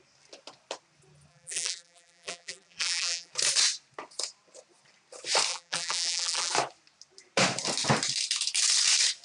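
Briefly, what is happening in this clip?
A 2013-14 Upper Deck Ultimate hockey card box being unwrapped and opened by hand: plastic wrap tearing and crinkling and the cardboard box scraping and rustling, in a string of short scratchy bursts with brief pauses between them.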